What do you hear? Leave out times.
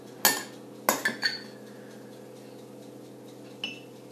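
Metal spoon clinking and scraping against a ceramic bowl and ramekin while apple compote is spooned across, in three short clusters of clinks.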